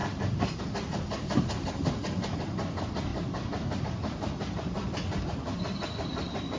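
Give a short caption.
Narrow-gauge steam train running, heard from a carriage window: wheels rumbling and clattering over the rails as the locomotive works ahead.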